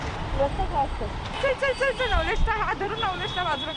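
A person talking over street traffic, with the low rumble of passing vehicles underneath. A faint steady high tone sounds through the second half.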